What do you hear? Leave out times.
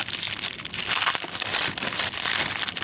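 Clear plastic wrapper of a packet of bijli firecrackers crinkling as it is handled and opened by hand.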